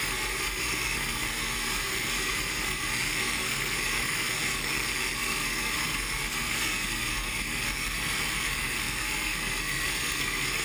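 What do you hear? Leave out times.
Steady rush of wind across the microphone over the drone of a single-engine light plane's propeller engine in flight.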